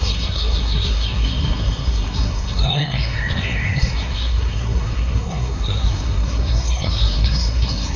Berlin, Friedhof Lilienthalstr. - Easter morning cemetery ambience
Easter morning cemetery atmosphere on Friedhof Lilienthalstr., Berlin. Crows, ravens, tits and finches and a lot of other birds, church bells, people, dogs, aircraft and some strange clicks and pops, probably because the microphones are just lying around with not much care taken, moved by a gentle wind
(Tascma DR-100 MKIII, Primo EM272)
Deutschland, 18 April